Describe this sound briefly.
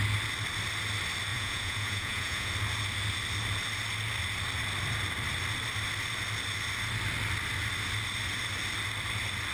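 Freefall wind rushing over a GoPro camera: a steady, unbroken roar.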